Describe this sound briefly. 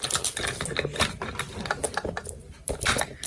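Small items such as lip balm tubes, lip gloss and a lighter being dropped and shuffled back into a small zippered coated-canvas pouch: irregular plastic clicks and rustling of the bag.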